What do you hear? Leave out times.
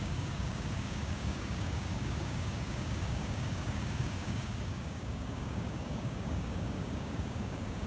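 Rushing white water of a mountain stream pouring over rocky cascades and small waterfalls: a loud, steady rush.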